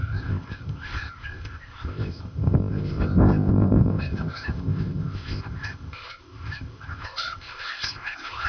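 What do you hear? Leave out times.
A flock of geese honking and calling continuously as it approaches.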